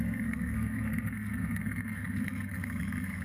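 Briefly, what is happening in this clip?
Hobby stock race car's engine running hard under racing load, heard loud from inside the cockpit, its revs rising and falling through the corners of a dirt oval.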